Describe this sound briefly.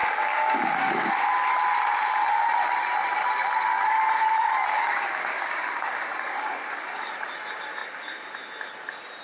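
Large audience applauding and cheering, with whoops and shouts over the clapping. The ovation is loud for most of its length.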